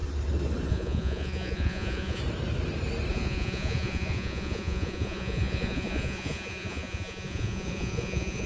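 Metro-North M8 electric multiple-unit train running past on the elevated track, a steady rumble of wheels on rail with a thin, high, steady tone that sets in about one and a half seconds in. Strong wind buffets the microphone underneath.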